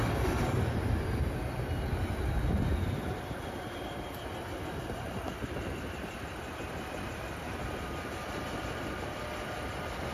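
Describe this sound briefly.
Tully Mill's cane-train diesel locomotive Tully-3 running, its engine giving a steady low throb.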